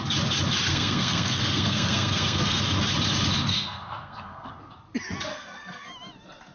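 Loud rumbling noise with a fast rattle in it from a shooting simulator's loudspeakers, lasting about four seconds before dropping away. Faint wavering whistle-like tones follow.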